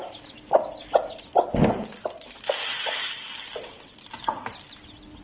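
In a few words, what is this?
chicken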